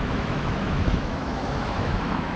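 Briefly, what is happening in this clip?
Street traffic: a motor vehicle passes close by.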